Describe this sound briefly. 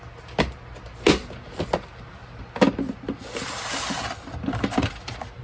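Plastic VHS clamshell case being handled: several sharp plastic clicks and taps.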